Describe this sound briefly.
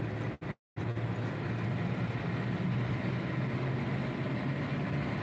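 Traffic heard from inside a moving car: a steady rumble of engine and road noise.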